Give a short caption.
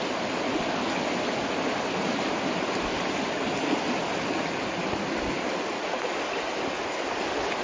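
Creek water running steadily over rocks, an even rushing that does not change.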